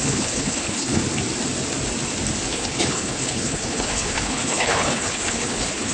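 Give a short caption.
Grated garlic, green chillies and curry leaves sizzling steadily in hot oil in a kadhai, with turmeric just stirred in: the tempering for kadhi, the garlic being lightly browned. A few faint clicks of a utensil against the pan.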